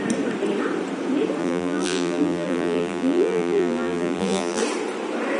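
Indistinct voices talking in the background throughout, with a few light clicks and taps about one and a half seconds in and again near the end.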